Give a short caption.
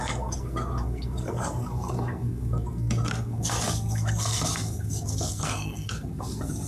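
Steady low rush of a flooded river, with scattered light rustles and small clicks over it.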